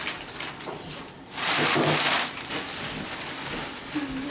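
Tissue paper rustling and crinkling as it is pulled out of a gift bag, with a louder burst of crinkling about two seconds in.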